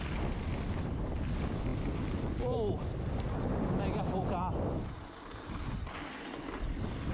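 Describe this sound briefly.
Wind buffeting an action camera's microphone while a mountain bike rolls fast over a dirt trail, its tyres and suspension making a steady rushing rumble.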